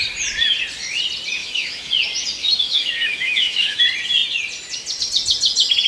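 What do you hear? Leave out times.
Several songbirds singing at once: a dense chorus of chirps and fast trills.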